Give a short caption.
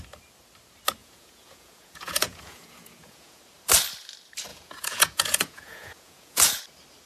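FX Wildcat MK2 compact .25 PCP air rifle firing three shots through its shrouded barrel.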